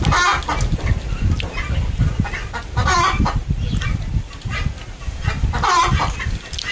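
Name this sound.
chicken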